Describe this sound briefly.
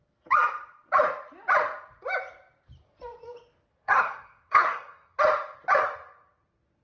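Great Dane puppy barking.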